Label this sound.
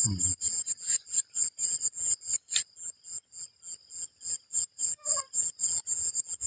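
cricket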